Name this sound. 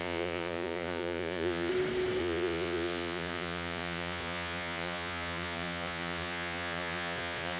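model train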